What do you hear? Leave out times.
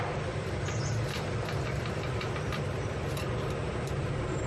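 Metal spoon spreading sauce on a slice of bread on a steel plate.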